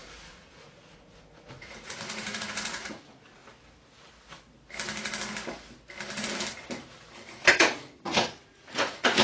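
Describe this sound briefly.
Industrial sewing machine stitching in three runs.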